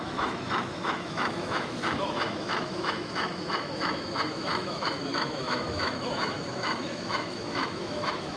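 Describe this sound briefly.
Sound-equipped Gauge 1 model of a DB class 94 steam tank locomotive shunting slowly.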